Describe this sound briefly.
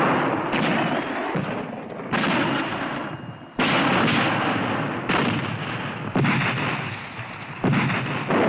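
Artillery guns firing.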